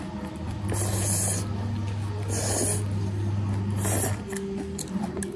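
Close-miked eating sounds: a person chewing and slurping boiled leafy greens into the mouth. There are three short slurps, about a half, two and a half and four seconds in, over a low steady hum.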